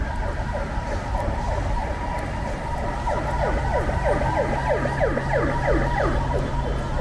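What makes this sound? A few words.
siren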